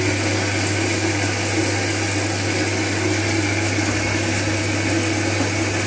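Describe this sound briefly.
Front-loading washing machine running its wash cycle: a steady motor hum as the drum turns, with laundry tumbling through water and a few brief knocks.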